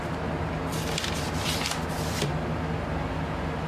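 Vinyl record in its paper inner sleeve slid into the cardboard album jacket: a rustling swish lasting about a second and a half, ending in a light tap. A steady hum from room fans runs underneath.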